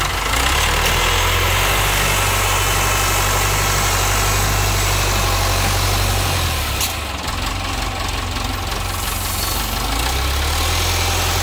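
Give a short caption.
Massey Ferguson 50E backhoe loader's engine running as the machine works a dirt slope with its front bucket. The engine note shifts up and down several times.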